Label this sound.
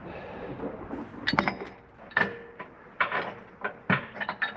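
spanner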